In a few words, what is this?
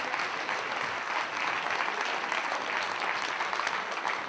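applause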